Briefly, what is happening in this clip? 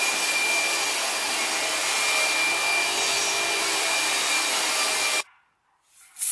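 A workshop machine's electric motor running steadily with a high whine over a rush of noise.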